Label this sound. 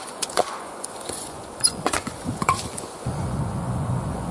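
batoning knife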